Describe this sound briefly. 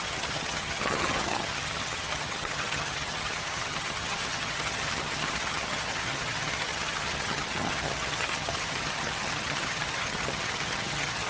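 Steady rain falling.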